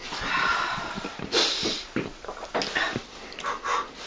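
A person drinking from a mug: breathy sipping and nose breathing, with one stronger gust of breath about one and a half seconds in and a few small clicks of the mug.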